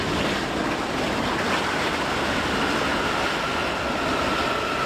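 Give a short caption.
Jet engines of an Airbus A380 rolling out after touchdown: a loud, steady rush of engine noise with a whine that falls slowly in pitch.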